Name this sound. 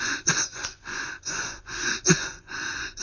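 crying man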